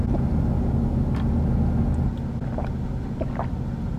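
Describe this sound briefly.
Steady low hum inside the cabin of a running car, with a few faint clicks.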